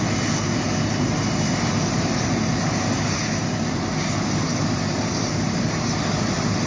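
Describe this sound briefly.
Tractor with a tractor-mounted heat-impact thermal weeder running steadily while it works along a vine row, a loud, even mechanical drone.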